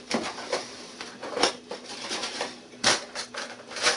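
Kitchen utensils and cookware clinking and clattering: a handful of separate sharp knocks and clicks, the loudest about a second and a half and three seconds in, with a quick run of them near the end.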